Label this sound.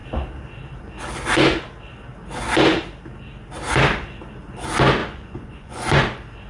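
knife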